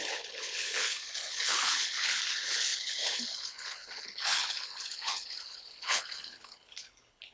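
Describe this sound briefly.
Crinkling and rustling of a thin disposable isolation gown as it is shaken open, pulled on over the arms and tied, coming in irregular bursts.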